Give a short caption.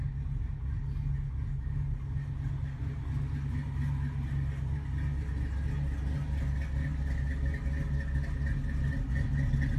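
A Plymouth Belvedere's 440 big-block V8 starting.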